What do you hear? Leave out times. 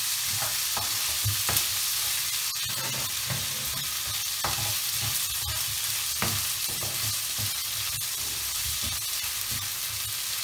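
Rice and orzo frying in hot butter and oil in a frying pan.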